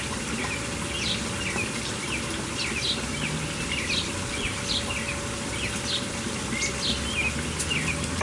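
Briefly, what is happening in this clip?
Small birds chirping in many short, quick notes, over the steady splash of water pouring from a garden hand-pump fountain into a rock pond.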